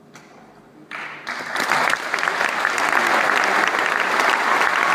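A concert audience breaks into applause about a second in, after a moment of near silence at the end of the piece, swelling within a second to steady clapping from a large crowd.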